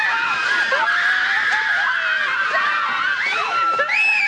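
Several voices screaming and wailing over one another, starting suddenly loud.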